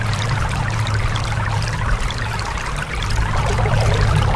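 Shallow stream running over a gravel and stone bed: a steady trickling, babbling wash of water, with a steady low hum underneath.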